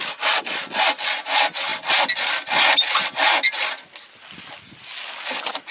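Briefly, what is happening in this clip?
Hand saw cutting through a piece of plywood, back-and-forth strokes rasping through the wood.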